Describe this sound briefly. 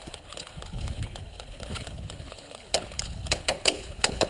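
Airsoft gunfire.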